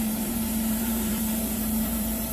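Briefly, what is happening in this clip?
An airbrush spraying gloss clear coat.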